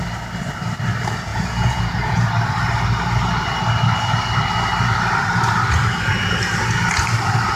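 A steady low background hum with faint high tones, and one faint click near the end.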